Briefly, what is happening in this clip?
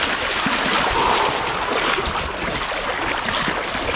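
Lake water sloshing and splashing steadily as people wade into it for a cold-water swim.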